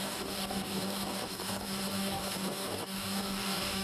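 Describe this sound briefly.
Camera drone's electric motors and propellers humming steadily with a hiss of air.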